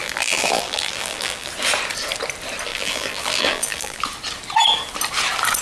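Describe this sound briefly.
A German shepherd and a half coonhound/half English mastiff licking inside each other's mouths: irregular wet licking and smacking sounds.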